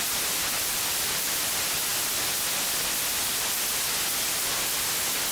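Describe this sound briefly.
Loud, steady static hiss filling the whole track, with a few faint knocks showing through now and then.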